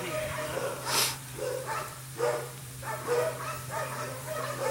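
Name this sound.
puppy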